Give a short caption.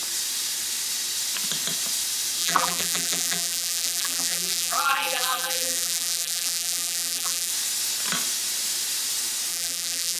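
Browned curry goat sizzling in a pressure cooker pot as it is stirred, with a steady hiss and scattered scrapes and taps of the utensil against the pot.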